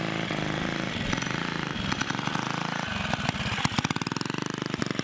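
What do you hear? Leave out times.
A minibike trike's small engine running under throttle as it is ridden, revving up and down with its pitch rising and falling.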